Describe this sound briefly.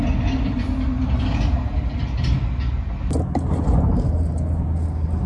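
Steady low rumble of heavy traffic on a major highway.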